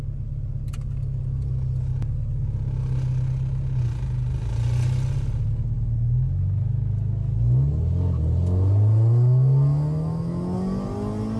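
Honda B16A DOHC VTEC four-cylinder breathing through a Spoon N1 exhaust, heard inside the car: it runs at steady revs, then after a gear change about halfway through the revs climb steadily under acceleration, loudest near the top of the pull.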